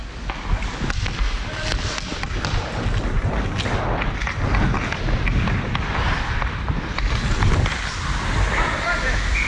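Ice hockey skate blades scraping the ice and a stick clicking against the puck as the skater carries it up the ice, with a steady low rumble of moving air on the helmet-mounted camera's microphone.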